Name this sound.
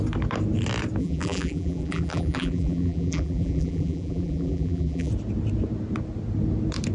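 plastic container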